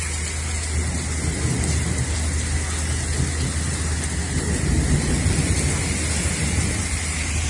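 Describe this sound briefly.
Heavy monsoon rain pouring steadily.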